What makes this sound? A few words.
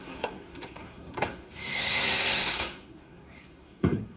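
drill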